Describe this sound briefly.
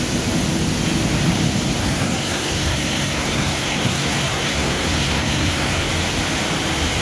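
Automatic car wash running.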